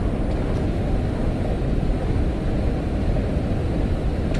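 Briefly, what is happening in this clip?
Wind buffeting the microphone: a steady low rumble.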